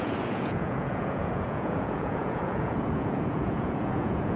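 Steady rush of water from a mountain stream and waterfall, an even hiss with no distinct events, a little duller from about half a second in.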